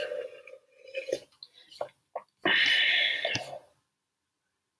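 A person's soft breathing and murmuring under the breath, close to the microphone, with a few faint clicks. The longest, breathiest sound comes a little past the middle.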